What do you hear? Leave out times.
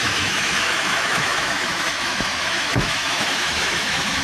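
Mainline Railways OO-gauge Dean Goods 0-6-0 model locomotive running on track with a train of freight wagons.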